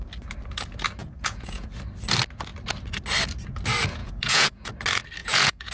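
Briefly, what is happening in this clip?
Screws being worked out of a battery module's circuit board, with scraping and rubbing of tool on metal.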